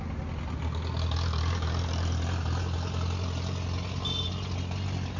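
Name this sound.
engine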